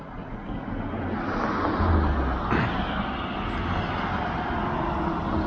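Bicycle rolling along a brick-paved cycle path: a steady rushing noise that builds over the first second or so as the bike gets under way, then holds.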